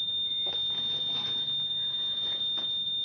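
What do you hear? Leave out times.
Kitchen handling sounds as a pan is picked up with oven gloves.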